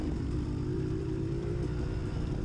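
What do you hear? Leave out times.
Dirt bike engine under constant throttle changes on a tight woods trail.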